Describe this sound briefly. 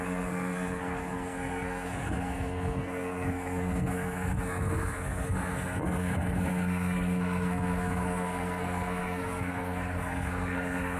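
Motorboat engine running steadily under way, with water rushing and splashing along the hull and irregular wind buffeting on the microphone.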